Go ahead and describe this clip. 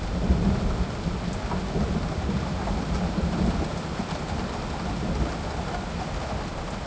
Morning Medium Storm - Atmosphere With Thunders
Recorded with:
Rode NTG3
Tascam DR40X